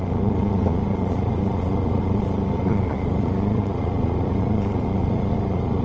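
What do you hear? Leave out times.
Steady low hum of running machinery, even throughout.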